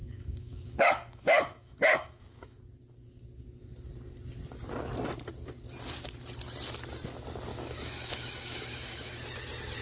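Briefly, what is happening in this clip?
A dog barking in short, sharp barks at intervals.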